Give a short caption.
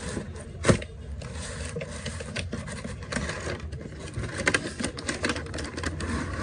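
Cardboard toy box being handled and opened.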